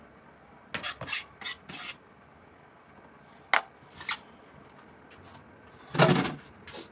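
A kitchen knife scrapes chopped onion off a plastic cutting board into a stainless steel mixing bowl in a few short strokes. Then come a couple of sharp clicks as the board and bowl are moved on the counter, and a louder rubbing knock a little after five and a half seconds in.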